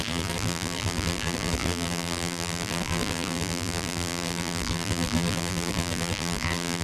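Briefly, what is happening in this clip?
Hand handling noise while a sleeping dog is petted: scattered light clicks and faint rustling.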